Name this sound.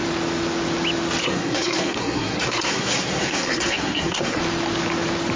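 duckling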